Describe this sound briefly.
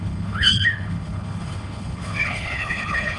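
Domestic cat in labour meowing repeatedly, about nine calls: mostly short, high, rising meows and a couple of longer, lower, falling ones.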